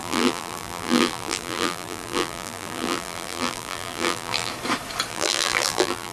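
Chewing a mouthful of shortbread cream cookie: faint, soft crunching chews about two a second, with a louder cluster of chews near the end.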